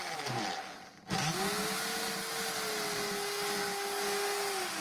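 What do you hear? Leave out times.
Cordless drill boring into a plywood shield in three long runs, each starting abruptly after a few faint knocks. The motor holds a steady pitch.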